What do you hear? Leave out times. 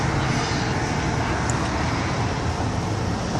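Outdoor street ambience: steady distant traffic noise.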